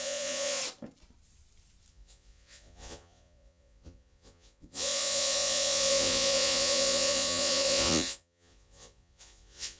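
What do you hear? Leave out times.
Cordless drill running in three bursts at a steady pitch.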